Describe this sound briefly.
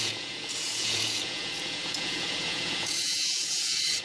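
Wood lathe turning a wooden spindle while a hand-held chisel cuts it: a loud rasping hiss of shavings that swells with each pass of the tool, over a steady high whine.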